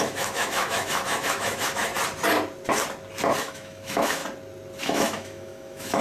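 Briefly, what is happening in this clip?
Kitchen knife chopping green peppers on a wooden cutting board.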